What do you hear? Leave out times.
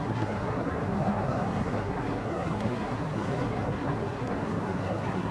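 Cruise ship Oriana manoeuvring in the harbour: a steady low rumble heard across the water, with no distinct events.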